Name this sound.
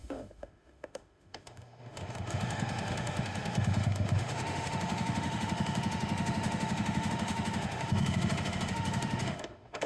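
sewing machine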